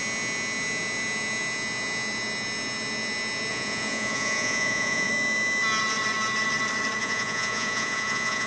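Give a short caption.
Small handheld electric rotary tool (pen-style micro grinder) running with a steady high whine as its fine bit grinds down a hardened epoxy putty part.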